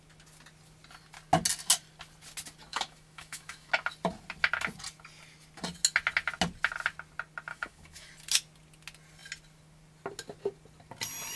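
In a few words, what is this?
drill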